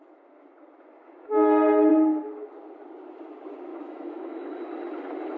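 CC203 diesel-electric locomotive sounding one horn blast about a second long. After it, the locomotive's engine and the train's wheels run steadily louder as the train draws nearer.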